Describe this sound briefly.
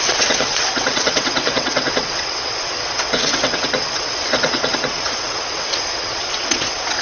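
Footsteps and rustling through dry cut grass as someone walks up to a target, over a steady high chirring of crickets and other insects.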